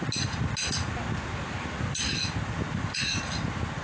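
Metal spoon clinking against a plate as fruit is scooped from it into a bowl: several short, ringing clinks spaced irregularly, over a steady low background hum.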